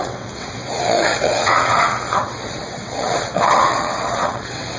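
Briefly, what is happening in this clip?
Small curly-coated dog coughing in several rough fits, with snoring-like laboured breaths between them, the sign of a dog struggling to catch her breath.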